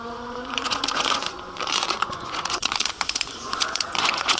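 Plastic flour packet crinkling and crackling in irregular bursts as it is squeezed and shaken to pour flour into a steel bowl.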